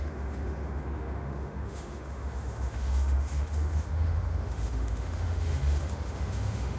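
Water being poured onto loose garden soil, with a steady low rumble underneath that grows a little louder about two and a half seconds in.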